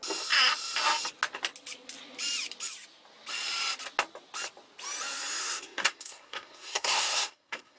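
Cordless drill-driver run in about six short bursts, its motor pitch rising and falling as it speeds up and slows, with clicks and knocks of metal parts being handled between bursts.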